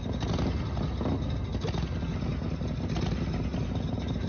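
Custom Harley-Davidson V-twin chopper engine running loudly at a standstill, with a few short louder surges about half a second, a second and three seconds in.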